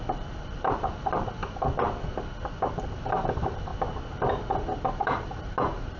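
Two-piece aluminum swimbait mold being opened by hand: irregular sharp clicks and knocks, about one or two a second, as the metal halves are worked apart.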